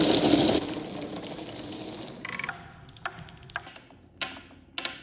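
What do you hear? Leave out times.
Glass marbles rolling and clacking against each other and the tracks of a marble run.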